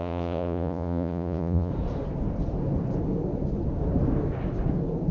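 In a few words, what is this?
wind noise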